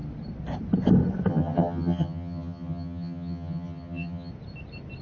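A few sharp clicks and knocks in the first half, over a steady run of high, rapid chirps from a small animal, about five a second. From about two-thirds of the way in, a second, lower chirping joins at the same pace.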